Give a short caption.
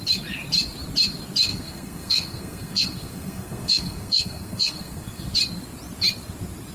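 Pet parakeets chirping.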